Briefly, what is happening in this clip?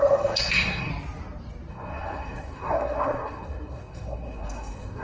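A dog whining and giving short, high yips now and then.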